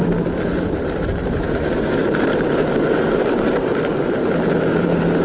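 Electric skateboard riding over pavement: a steady, loud rush of wheel and road noise.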